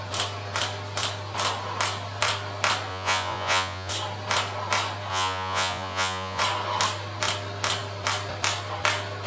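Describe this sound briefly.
Pneumatic (ballistic) shockwave therapy handpiece firing.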